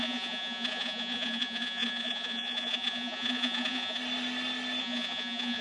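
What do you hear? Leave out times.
MEAT! Your Maker 500-watt electric meat grinder running steadily, a constant motor hum and whine, while partly frozen coarse-ground brisket is fed through it and reground through the fine plate.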